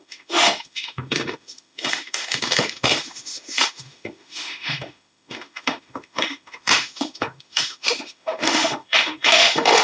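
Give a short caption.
Plastic wrap and packaging being torn and crinkled off a box of hockey cards: a run of irregular crackles and rustles with a few sharper snaps.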